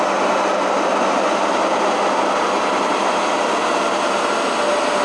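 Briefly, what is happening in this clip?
Jisiwei I3 robot vacuum cleaner running on carpet: the steady whir and hiss of its suction fan and brushes, with a faint steady whine.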